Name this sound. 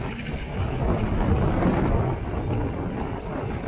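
bicycle riding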